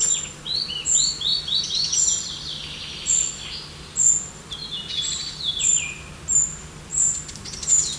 In the Brabant-Wallon rural landscape, the irritating shouts of two Spotted Flycatchers, discussing between them. At the beginning, there's a few sound of agricultural works. After, the birds you can hear are [french name and english name] :
Gobemouche gris (Spotted Flycatcher) - tsii tsii tsii.
Troglodyte mignon (Eurasian Wren) - tac tac tac tac
Pic vert (European Green Woodpecker)
Buse variable (Common Buzzard) - yerk, yeerk.
It's great to listen the Common Buzzard, as it's not so easy to record it, it's a very moving bird of prey.